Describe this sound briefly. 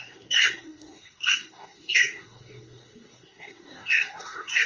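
Junglefowl calling.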